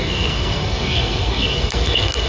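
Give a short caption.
Birds chirping in the background, many short high chirps one after another.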